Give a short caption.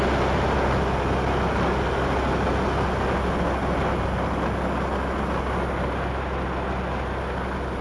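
Combine harvester running steadily with its engine and unloading auger working, a dense mechanical rumble.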